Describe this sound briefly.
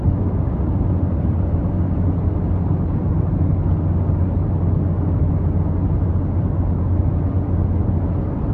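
Steady road noise of a car driving, heard from inside the cabin: tyre and engine noise with a low hum.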